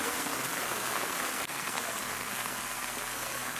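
Steady rain falling on grass and foliage, an even hiss with no single event standing out, briefly dipping about one and a half seconds in.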